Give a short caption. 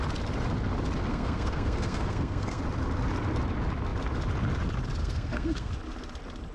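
Heavy wind buffeting on the microphone over tyre rumble as a mountain bike descends a dirt trail at speed.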